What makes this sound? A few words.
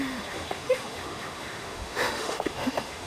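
voices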